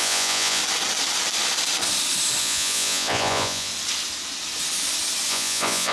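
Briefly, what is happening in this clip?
Electric arc welding.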